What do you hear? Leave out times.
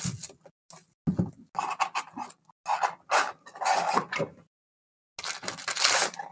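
A cardboard trading-card hobby box being opened and its foil card packs pulled out and stacked, heard as a run of short handling noises separated by brief silences.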